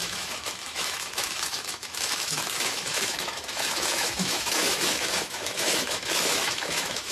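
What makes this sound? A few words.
plastic packaging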